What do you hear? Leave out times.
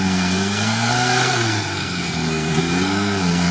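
Off-road vehicle engine revving up and down in about three surges under load, during a tow-strap recovery of a stuck vehicle from deep swamp mud.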